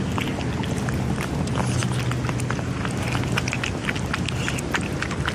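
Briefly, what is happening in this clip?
Several cats crunching dry kibble from a plastic tub, with many quick, irregular crunches and clicks over a steady low hum.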